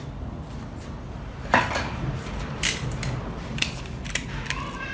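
A handful of sharp clicks and knocks from small hard objects being handled off-camera, spaced irregularly, with a short rising squeak-like tone near the end.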